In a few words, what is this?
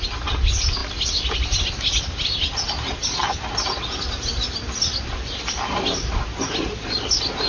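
birds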